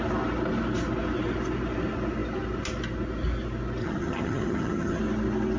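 Keurig single-serve coffee maker running as it heats up, giving a steady mechanical hum with a couple of faint clicks. A steady low pump drone sets in about five seconds in.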